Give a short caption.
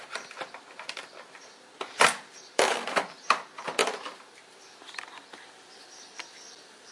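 Small Beyblade parts clicking and clattering as they are pulled from a packaging tray and set down on a plastic Beyblade stadium floor.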